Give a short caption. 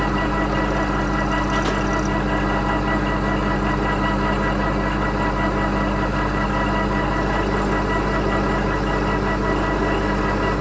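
Vertical milling machine running steadily: a constant motor and drive hum made of several steady tones.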